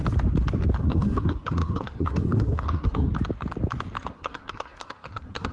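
A horse's hooves striking asphalt in a quick, even clip-clop rhythm, with a low rumble under the first half. The hoofbeats grow fainter near the end.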